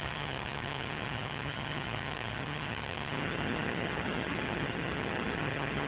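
Heavy crane truck's engine running steadily under a rumble of wind on the microphone, growing louder about three seconds in.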